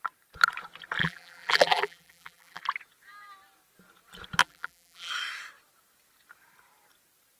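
Seawater sloshing and splashing against a camera held at the surface as small waves wash over it, in irregular bursts with sharp knocks and a short fizzing splash about four and a half seconds in.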